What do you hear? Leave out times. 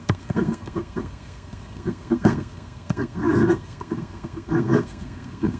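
Pilot G2 Limited gel pen writing cursive on card: faint, irregular scratching of the pen tip on the paper, short strokes with a few longer ones as each letter is drawn.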